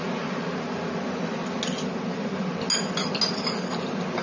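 A metal utensil clinking and scraping against a ceramic plate as it cuts through soft sago pearl pudding: a few light clinks, the sharpest about three seconds in, over a steady low hum.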